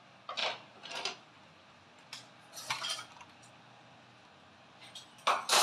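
Metal utensils clinking and scraping against cookware in several short, separate strokes, then the sound cuts off suddenly near the end.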